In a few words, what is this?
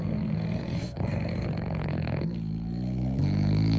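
dog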